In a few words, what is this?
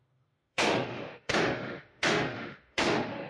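rifle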